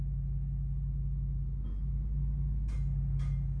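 A vehicle engine idling steadily, an even low hum, with two faint clicks about three seconds in.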